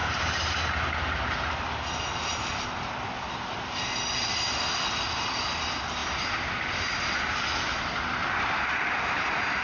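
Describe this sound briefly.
KiwiRail diesel-electric freight locomotive running at low speed as it approaches hauling tank wagons, with a steady low engine rumble and faint thin squeals from the wheels on the rails.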